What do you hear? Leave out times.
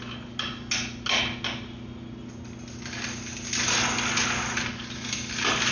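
Small metallic clicks and clinks of hands and tools working on a mountain bike's handlebar and front end.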